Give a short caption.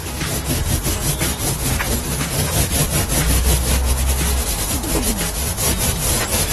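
Paint roller rolling white paint onto a stable wall: a continuous rubbing, rasping sound made of many short strokes.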